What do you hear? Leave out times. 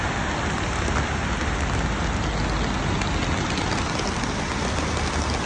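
Steady rain falling.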